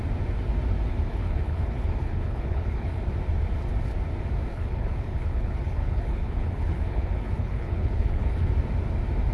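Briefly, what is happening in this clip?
Steady low rumble of a moving car alongside a freight train of covered hopper cars: the car's road noise mixed with the train's rolling cars.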